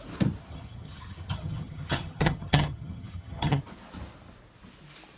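A handful of knocks and thumps at irregular intervals, about six in all, the loudest a sharp knock about two seconds in.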